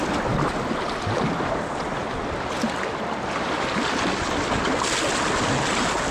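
River water running and splashing around a boat, a steady rush with a few brief splashes.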